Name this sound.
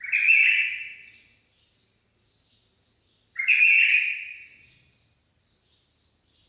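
songbird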